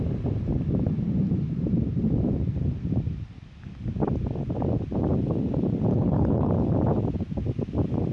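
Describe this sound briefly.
Wind buffeting the phone's microphone in loud, uneven gusts of rumble.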